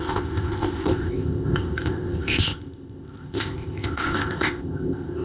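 Light metallic clicks and clinks of Zippo lighter cases and brass inserts being handled, a few scattered small ticks with a sharper click a little under halfway and a cluster of clinks near the end.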